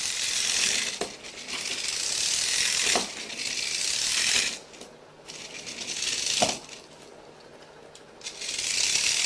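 Front-mounted electric motor and gear train of a Mini 4WD toy race car whirring as it runs, its batteries half spent. The whir drops away briefly around four and a half seconds in and again for a couple of seconds before coming back near the end. There are a few sharp knocks as the car is handled or set down.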